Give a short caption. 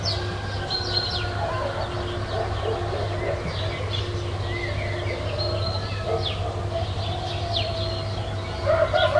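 Dawn village ambience.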